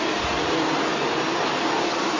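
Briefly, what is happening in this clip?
Upright vacuum cleaner running steadily as it is pushed back and forth over carpet, its motor giving a constant whine.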